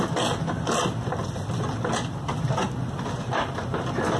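Scattered sharp clicks and light knocks of a lawn mower's engine shroud and parts being handled by hand, spaced irregularly, over a low steady background hum.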